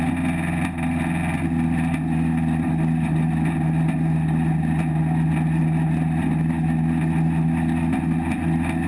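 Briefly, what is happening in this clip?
Vintage race car engine heard from its open cockpit, running steadily at low revs while rolling slowly.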